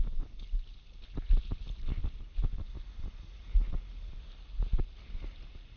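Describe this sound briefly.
Wind buffeting an action camera's microphone in irregular low gusts, with water sloshing and rushing as the kitesurfer gets into the sea and rides.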